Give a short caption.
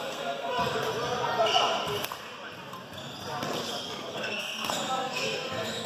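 Badminton doubles rally: racket strikes on the shuttlecock and shoe thuds on the wooden court, echoing in a large gym hall, over indistinct voices.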